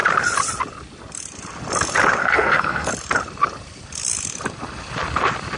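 Choppy sea water sloshing and splashing against a boat's hull, with wind on the microphone, in uneven surges, the strongest right at the start.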